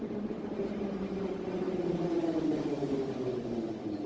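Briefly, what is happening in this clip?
Metro train pulling into a station platform, its traction motors whining with a pitch that falls steadily as it brakes, over the noise of wheels on rail.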